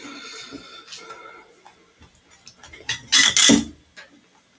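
Soft crackling and rustling of a baked sweet bun being torn apart by hand. About three seconds in come two short, loud, breathy bursts.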